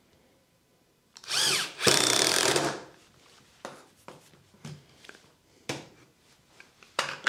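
Cordless drill-driver driving a screw into the wooden jig, one short run of under two seconds about one and a half seconds in, its motor pitch bending as the screw bites. A few light clicks and knocks of handling follow.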